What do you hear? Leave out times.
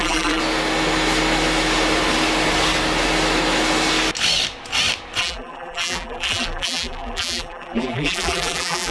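A long-handled floor scraper scraping a bare floor over a steady motor hum.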